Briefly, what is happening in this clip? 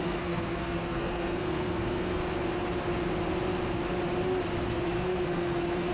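Small camera drone's electric motors and propellers running in flight, heard up close from its own onboard camera: a steady, loud whine with a slight wobble in pitch.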